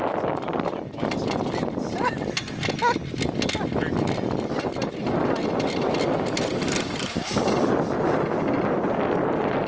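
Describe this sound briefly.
Steady rushing wind on the microphone from riding an open chairlift.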